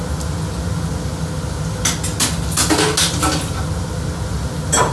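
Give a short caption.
Kitchenware clattering and clinking in several short clusters, over a steady low hum.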